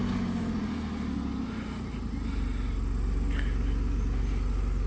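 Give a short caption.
2006 Ford Freestyle's 3.0-litre V6 engine running.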